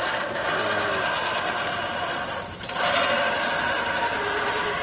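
Electric motor and gearbox of a radio-controlled crawler truck running with a steady whine; the whine drops out briefly and comes back louder about three seconds in.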